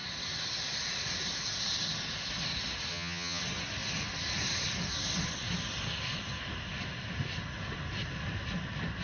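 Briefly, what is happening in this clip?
Two NGG16 2-6-2+2-6-2 Garratt steam locomotives starting a freight train: loud hissing steam around the cylinders.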